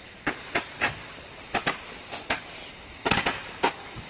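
Beehive consumer firework going off in a quick irregular series of sharp cracks and pops, about a dozen in all, with a tight burst of several about three seconds in, as it fires glowing stars upward.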